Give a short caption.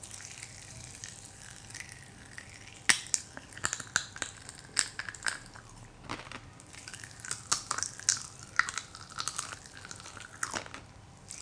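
Crack-Ups popping candy crackling in the mouth.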